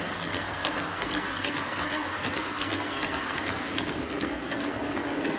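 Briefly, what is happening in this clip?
G scale model train cars rolling past close to the track.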